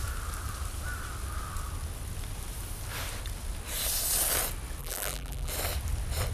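A distant bird calling three times in short notes near the start, then a run of short crunching, rustling noises of movement in snow, the loudest about halfway through.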